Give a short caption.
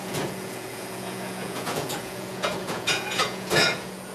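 Handheld kitchen blowtorch hissing as it caramelises sugar on crème brûlée ramekins, with scattered light clinks and knocks of ramekins and utensils over a steady low hum.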